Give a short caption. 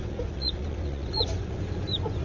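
Baby chick peeping.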